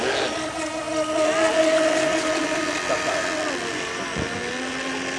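MMP Shark electric RC speedboat running at speed on its 3200KV brushless motor and 2S LiPo: a steady motor whine.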